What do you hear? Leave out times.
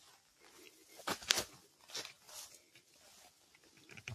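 Footsteps crunching and rustling through dry weeds and debris.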